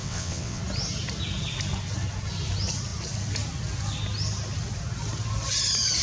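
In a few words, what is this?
animal calls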